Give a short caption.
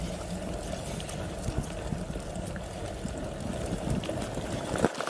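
Gravel bike rolling along a dirt forest track: a steady crunch and hiss of the tyres on the loose surface, with the bike rattling and knocking over bumps.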